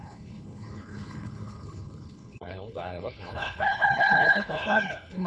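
A rooster crows once, loudly, starting about two and a half seconds in, with a long held call in the middle.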